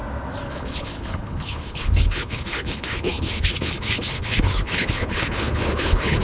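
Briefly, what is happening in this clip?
A knife scraping rapidly and repeatedly over a large catla carp, scaling the fish in quick strokes.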